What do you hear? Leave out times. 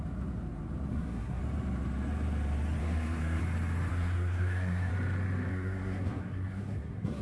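Road traffic passing close by: diesel tanker and cargo trucks and several motorcycles going past one after another, the engine noise swelling as each one passes.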